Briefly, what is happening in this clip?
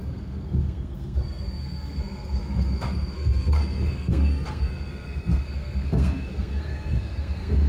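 Tram running along its line: a steady low rumble of wheels on rails, broken by irregular knocks as it passes over rail joints.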